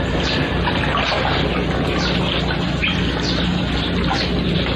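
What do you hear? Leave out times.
Water splashing and lapping in an inflatable backyard pool as swimmers move through it underwater.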